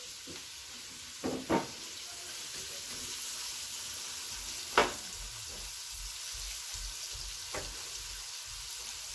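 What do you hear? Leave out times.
Finely chopped onions sizzling in hot ghee in a stainless steel karahi, being fried until brown, with a steady hiss.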